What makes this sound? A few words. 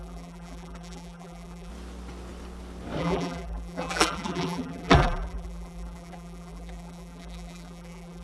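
kitchen handling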